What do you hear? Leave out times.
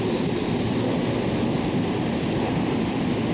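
Seibu 30000-series electric train standing at the platform.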